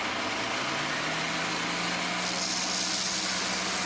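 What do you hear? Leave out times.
DeWalt random orbital sander running against a white oak spindle that is turning on a Shopsmith lathe, sanding it to true up its taper.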